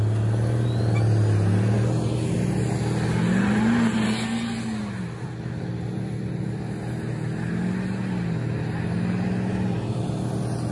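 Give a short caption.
Diesel engines revving hard under load, the revs rising and falling again and again, as a Cummins-engined cabover semi and Duramax pickups pull against each other with tires spinning on the pavement.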